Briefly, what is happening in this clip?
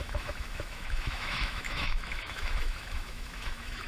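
Wind buffeting the microphone and small waves lapping at the shoreline, under a faint steady hum. Two sharp knocks.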